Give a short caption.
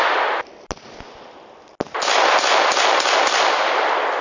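Semi-automatic 5.45x39mm AK-74-pattern rifle (Arsenal SLR-104FR) being fired.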